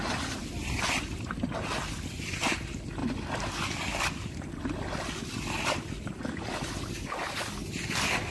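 Muddy water scooped with a plastic container and flung out of a shallow ditch, in repeated splashes about every one and a half seconds.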